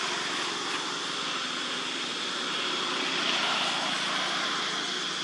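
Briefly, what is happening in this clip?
Outdoor ambience: a steady high-pitched hiss.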